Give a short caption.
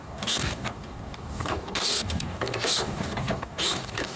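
Cordless driver whirring in many short bursts as it backs out the small screws holding the chrome bezel to the plastic grille.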